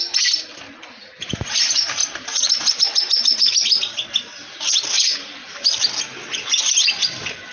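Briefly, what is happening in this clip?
Lovebird chicks begging while being hand-fed formula from a syringe: short bursts of rapid, high chirps, repeated over and over with brief pauses.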